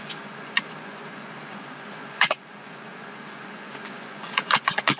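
Clicks from a computer mouse and keyboard: a single click, then a quick double click, then a fast run of about eight clicks near the end, over a faint steady hiss.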